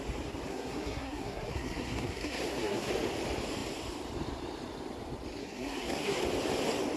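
Small ocean waves breaking and washing up the sand, swelling twice, with wind rumbling on the microphone.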